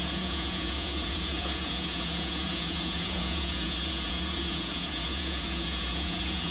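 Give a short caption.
2x72 belt grinder running steadily.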